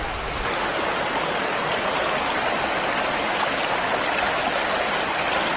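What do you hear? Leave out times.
Shallow stream running over a stony bed: a steady rush of water.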